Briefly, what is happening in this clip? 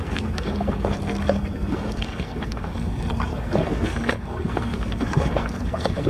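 Water lapping and splashing against a kayak's hull on the sea: a steady wash with many small irregular splashes and knocks.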